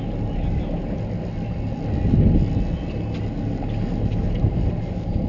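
Twin Suzuki outboard motors running at slow trolling speed, a steady low drone mixed with water wash, with a brief louder swell about two seconds in.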